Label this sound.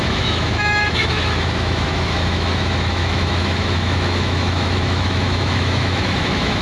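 vehicle interior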